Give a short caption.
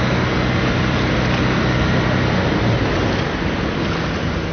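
A steady engine hum over wind noise.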